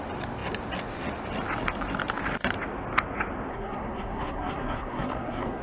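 A beaver gnawing a tree trunk: irregular crisp crunches and scrapes of its incisors biting into the wood, several a second, over a steady low background rumble.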